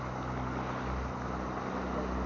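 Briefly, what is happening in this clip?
A boat under way on open water.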